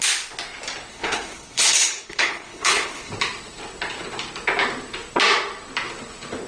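Plastic bottles clicking and crackling as one is twisted by hand onto a homemade vortex cap made of two taped-together bottle caps. Sharp cracks come every second or two, with softer clicks between them.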